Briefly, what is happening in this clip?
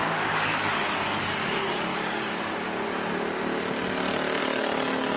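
Steady road traffic noise.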